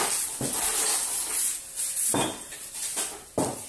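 Handling noises at a table: a few sharp knocks and clunks, the two loudest about two and a half seconds and three and a half seconds in, with faint rustling between them.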